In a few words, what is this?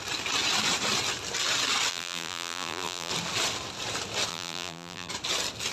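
plastic bag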